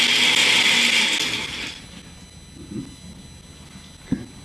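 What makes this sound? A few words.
blender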